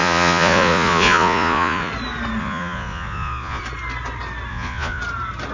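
Vacuum cleaner switched off, its motor winding down: the whine falls steadily in pitch and fades over several seconds.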